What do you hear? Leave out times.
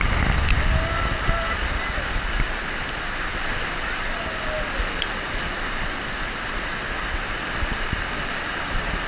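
River whitewater rushing steadily through a rapid and standing wave.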